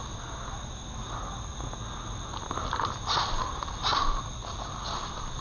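Footsteps crunching through dry leaf litter on a forest floor, a few steps starting about two and a half seconds in, over a steady high drone of insects.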